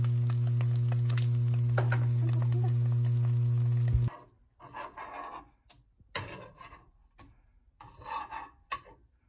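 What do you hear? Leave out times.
Egg frying in a nonstick pan, sizzling and crackling over a steady low electrical hum, which the cook remarks is starting to burn.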